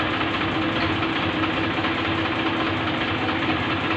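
An engine running steadily at idle, a continuous mechanical drone with one steady hum through it.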